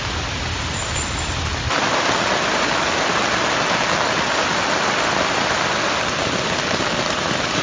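Steady rain in a pine forest, with a few short bird chirps about half a second in. From about one and a half seconds in, the rain is louder and brighter, falling steadily on the tent fabric as heard from inside the tent.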